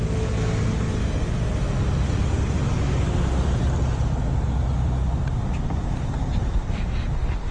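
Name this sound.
traffic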